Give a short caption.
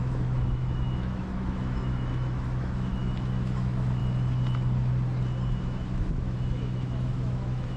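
City street traffic: vehicles running past and a low steady engine hum.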